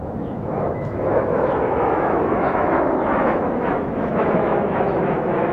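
Steady engine noise of an airplane in flight, growing a little louder about half a second in.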